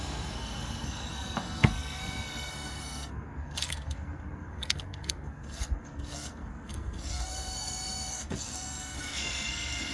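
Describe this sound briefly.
The upward-swinging scissor-style door of a 1994 Mazda RX-7 is lowered and shut.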